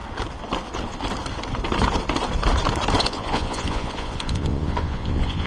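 Hardtail mountain bike riding fast downhill over rocky dirt and gravel: tyres crunching, with many quick clatters and knocks from the bike over bumps, and wind rumble on the handlebar-mounted camera's microphone.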